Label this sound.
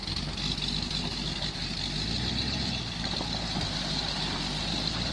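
SUV engine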